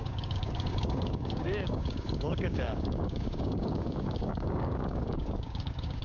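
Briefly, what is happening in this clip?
Motorcycle engine running steadily while riding, with wind noise over the microphone.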